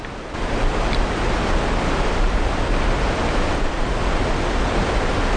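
Wind buffeting the camera's microphone: a steady rushing noise with a heavy low rumble that comes in abruptly about half a second in, with a few faint ticks just before it.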